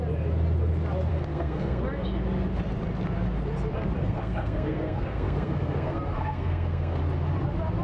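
Neoplan AN440 transit bus heard from a seat inside, its diesel engine running with a steady low drone. People's voices chatter over it.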